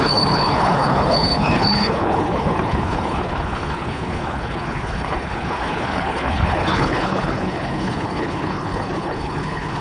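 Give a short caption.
Freight train led by a Norfolk Southern diesel locomotive, its engine running under a steady rumble.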